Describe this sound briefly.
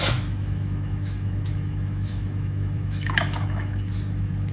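Steady low electrical hum, with scattered small clicks and a few brief rustling, scraping handling sounds.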